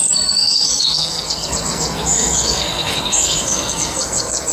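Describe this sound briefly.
Songbirds singing in four short, bright bursts of high chirps and whistles.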